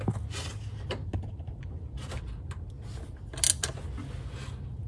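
Scattered faint metallic clicks and taps of hand work on an intake manifold bolt, with one sharper click about three and a half seconds in, over a steady low hum.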